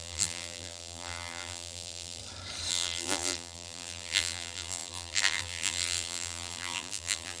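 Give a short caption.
Clams and scallops sizzling in their shells on a wire grill over charcoal, with frequent sharp clicks of steel tongs, chopsticks and shells knocking on the grate and on one another.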